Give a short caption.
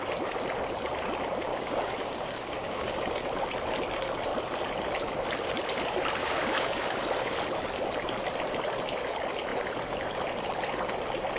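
Steady trickling and pouring of running water, an even wash of sound.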